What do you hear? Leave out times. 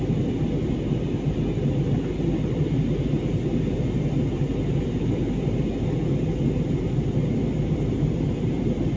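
Steady low rumble of an airliner in flight, heard from inside the passenger cabin: engine and airflow noise.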